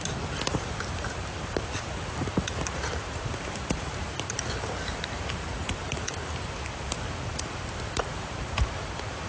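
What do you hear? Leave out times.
Metal spoon clinking against small clay dizi pots as stew is stirred and ladled, with clay lids being lifted and set back on. Scattered sharp clicks and taps at irregular intervals over a faint steady hiss.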